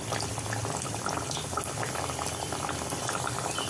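Thekua, sweet wheat-flour dough cakes, deep-frying in hot oil in a kadai: a steady soft bubbling with many small scattered crackles.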